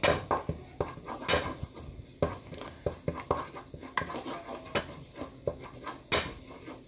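A wooden spatula knocks and scrapes against a ceramic-coated pot while stirring garlic frying in a little oil. The sound is a run of irregular sharp clicks and knocks, with three louder knocks: one early, one about a second in, and one about six seconds in.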